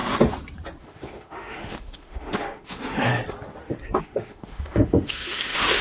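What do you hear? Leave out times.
Water sloshing in a 2-gallon plastic heated water bucket as it is carried and handled, with knocks from the bucket.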